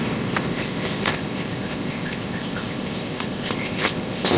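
Plastic Blu-ray case and discs being handled: one sharp click at the start, then scattered light clicks and taps, with a louder rustle of handling near the end, over a faint steady hum.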